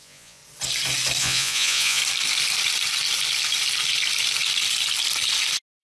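A piece of raw meat sizzling in hot oil in a nonstick frying pan, a steady hiss that starts suddenly about half a second in with a brief low thump and cuts off suddenly about a second before the end.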